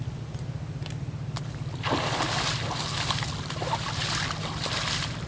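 Water splashing and sloshing as a person wades waist-deep and works a fishing net, starting about two seconds in and lasting about three seconds.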